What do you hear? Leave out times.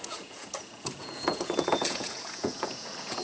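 Kayak paddle strokes in the water: irregular splashing, dripping and occasional knocks.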